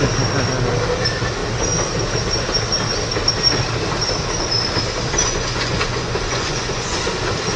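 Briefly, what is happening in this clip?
Excursion passenger train rolling across an elevated trestle bridge: a steady rumble and clatter of the cars' wheels on the rails.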